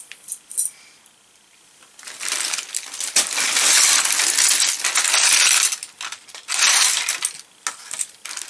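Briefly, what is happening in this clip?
Clear plastic bag crinkling as it is handled, with loose LEGO bricks and plates clicking and rattling against each other inside.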